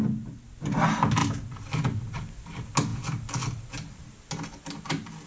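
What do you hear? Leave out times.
Hard plastic holster and small mounting parts being handled and taken apart on a wooden workbench: irregular clicks, knocks and scraping as the belt loops come off and pieces are set down on the wood.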